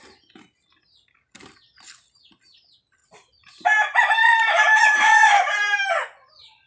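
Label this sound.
rooster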